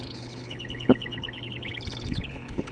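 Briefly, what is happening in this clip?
Small birds chirping and giving rapid trills in the background. Over them come a handful of sharp clicks and knocks from PVC fittings and a cement can being handled on a wooden workbench. The clicks are the loudest sounds.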